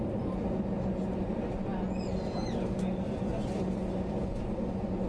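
Jet airliner cabin noise while taxiing: a steady engine rumble with a constant low hum. A brief high gliding sound comes about two seconds in.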